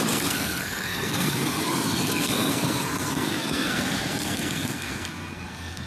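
Electric radio-controlled monster trucks driving on loose gravel: a motor whine that rises and falls with the throttle over the crunch of stones under the tyres. It is loudest at the start and fades toward the end as a truck drives off.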